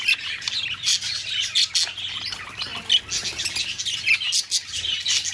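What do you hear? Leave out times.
A colony of budgerigars chattering, many birds at once with continuous overlapping chirps and warbles and no break.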